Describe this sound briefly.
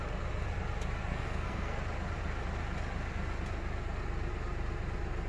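Mercedes 1617 truck's diesel engine idling steadily, a low even hum, heard from inside the cab.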